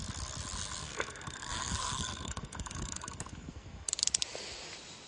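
Large carp spinning reel being wound in against a hooked fish, its gears whirring in a fast, even rhythm, with a short run of sharp clicks about four seconds in.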